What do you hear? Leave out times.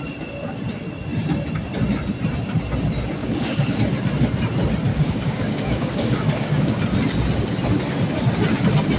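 CTA 'L' rapid-transit train running past over the yard tracks.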